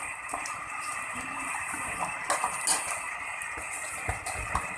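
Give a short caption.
Metal ladle stirring a simmering coconut-milk stew in a metal pan.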